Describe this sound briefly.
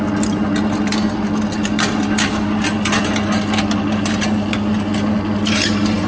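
Single-phase 240 V electric lockseamer (Steelmaster SM-L20N) running steadily with a hum, its six-stage forming rolls forming and shearing a strip of 0.55 mm galvanised sheet into a C-cleat. Light metallic clicks and rattles come through the hum as the sheet passes.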